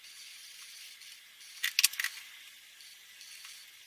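A felt-tip marker rubbing on paper in short strokes, a faint scratchy hiss that comes and goes. About halfway through comes a quick cluster of sharp plastic clicks.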